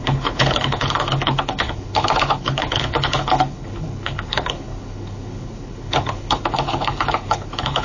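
Computer keyboard typing in quick runs of key clicks, with a pause of about a second and a half just past the middle.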